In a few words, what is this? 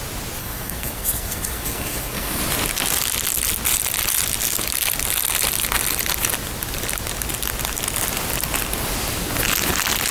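plastic bag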